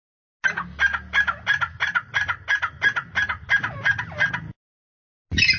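Partridge call played from a mobile phone as a lure: a quick run of about a dozen repeated notes, about three a second. After a short pause, louder, harsher calls start near the end.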